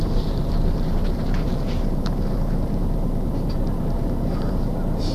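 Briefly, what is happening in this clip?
Street noise: a steady low rumble of traffic, with indistinct voices and a few small clicks from people walking past.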